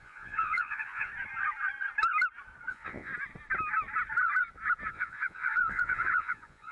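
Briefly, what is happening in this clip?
Flock of greater white-fronted geese calling in flight, a dense, continuous chorus of high, yelping calls overlapping one another as the flock comes in.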